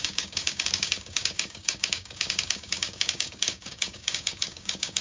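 Smith Corona electric typewriter being typed on fast: a rapid, even run of type-bar strikes, several a second, each key tripping the type bar onto the motor-driven spinning toothed shaft that flings it at the platen. The motor hums low underneath.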